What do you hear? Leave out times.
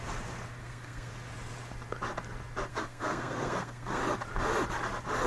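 Short scratchy strokes of a small paintbrush dragging wet oil paint across a stretched canvas.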